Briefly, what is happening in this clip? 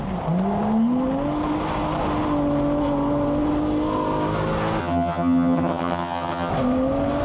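Nissan 240SX's swapped 1JZ VVTi inline-six engine, heard from inside the cabin, revving up and down hard under load.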